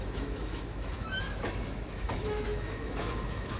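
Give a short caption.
Freight train of tank cars rolling slowly past: a steady low rumble of wheels on rail, frequent clicks and clanks as the wheels cross rail joints, and a thin, high, steady wheel squeal.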